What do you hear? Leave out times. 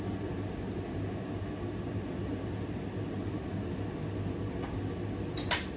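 Steady hum and hiss of a gas burner heating a covered pot of water, with a few light clicks and taps.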